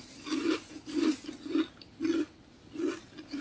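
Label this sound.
chewing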